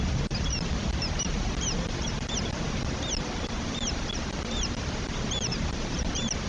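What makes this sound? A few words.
starling chicks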